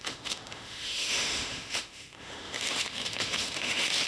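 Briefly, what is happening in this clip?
Blue masking tape being peeled off an acrylic sheet and crumpled into a ball.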